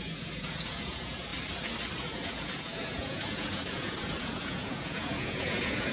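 Outdoor ambience: a steady high-pitched buzzing chorus over a low rumble.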